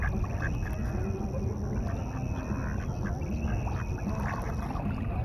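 Steady low wind rumble on the microphone at the water's edge, with faint small splashes and dabbling from mallards feeding close by in the water.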